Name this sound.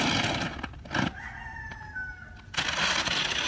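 snow shovel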